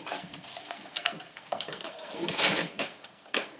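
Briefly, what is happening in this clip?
Cats playing on a carpeted cat tower: irregular scratching and clicking of claws on its fabric platforms and sisal posts, with a few soft thumps of paws and bodies landing.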